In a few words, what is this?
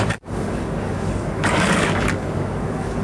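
sewing machine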